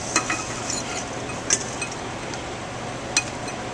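Steak fries being placed into a small ceramic bowl: a few light clinks and taps against the china, the sharpest two under two seconds in and about three and a half seconds in, over a steady background hum.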